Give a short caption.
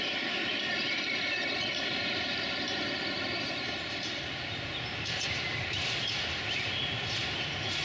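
Steady outdoor background noise with birds chirping.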